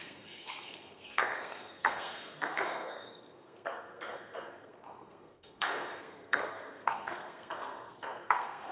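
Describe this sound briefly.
Table tennis ball clicking off the bats and the table in quick rallies, with short breaks between points.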